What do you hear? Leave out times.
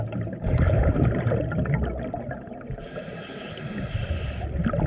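A scuba diver breathing through a regulator underwater.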